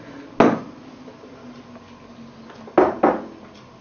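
Metal cookware clanks: one sharp knock with a short ring about half a second in, then two more close together near the end, as of a steel wok, its lid or spatula, and dishes being handled at the stove.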